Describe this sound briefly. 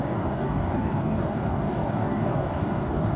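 Steady cabin noise of a Boeing 737-800 on approach, heard from a seat over the wing: the CFM56 turbofan engines and rushing airflow as an even, low rumble with no changes.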